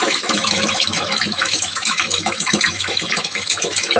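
Water running from a kitchen tap and splashing into the sink, a steady hiss full of small splashes that comes on abruptly at the start.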